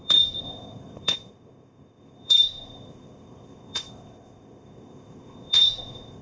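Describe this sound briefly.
S.T. Dupont lighter's lid flicked open and snapped shut over and over: each opening gives its high, clear ping that rings briefly, and each closing a short sharp metallic click.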